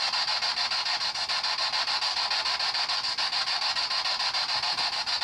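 Spirit box (ghost box) sweeping through radio stations: choppy radio static pulsing rapidly, several times a second.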